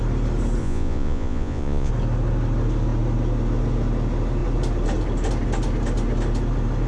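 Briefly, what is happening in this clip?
Bizon combine harvester's diesel engine running steadily at low revs.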